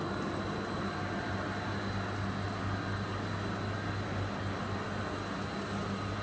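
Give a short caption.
Corn-chip production line machinery running steadily: a continuous mechanical din with a steady low hum.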